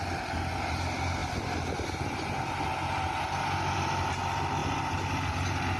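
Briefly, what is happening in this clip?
Farm tractor's engine running steadily under load as it pulls a disc harrow through the soil.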